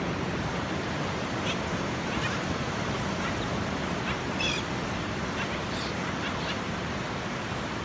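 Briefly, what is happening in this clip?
Steady wash of ocean surf.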